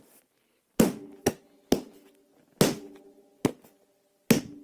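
Sharp knocks struck by hand on a hollow object, about eight in an uneven beat, each with a brief ringing tone.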